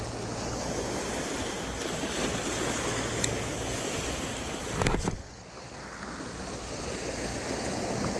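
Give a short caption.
Sea waves breaking and washing over a rocky, pebbly shore, with wind buffeting the microphone.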